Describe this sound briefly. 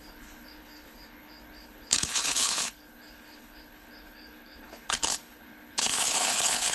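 Flux-core wire-feed welder striking short tack welds on angle-iron brackets.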